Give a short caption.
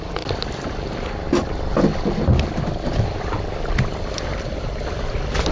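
Motor boat's engine running with a steady low rumble.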